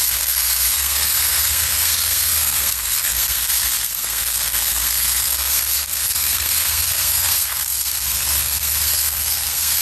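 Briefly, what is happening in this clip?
A whole bream sizzling in hot oil in a wok over a wood fire.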